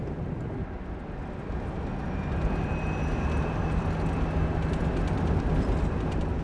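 Driving noise of an electric-converted 1960 MGA on the move: a steady rumble of road and wind noise with no engine sound. A faint high whine and a low hum come in about two seconds in.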